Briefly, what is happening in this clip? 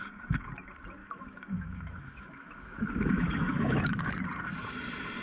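Scuba diver breathing through a regulator underwater.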